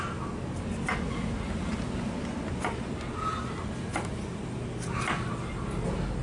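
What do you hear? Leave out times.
Santoku knife chopping through red chilies and knocking on a wooden cutting board.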